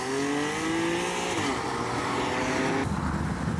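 Porsche 911 flat-six accelerating away, its engine pitch rising steadily with a brief dip partway through. About three seconds in there is a sudden switch to the low, uneven rumble of a 1960s Chevrolet C10 pickup's engine.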